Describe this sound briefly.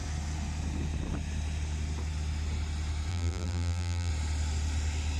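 Road roller's diesel engine running steadily with a deep, even hum.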